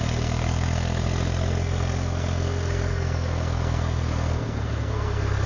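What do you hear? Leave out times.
A heavy machine's diesel engine running steadily at low to moderate revs, its pitch shifting a little.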